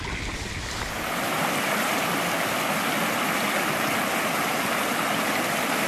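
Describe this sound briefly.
A small rocky brook rushing over stones and a little cascade, a steady wash of water noise.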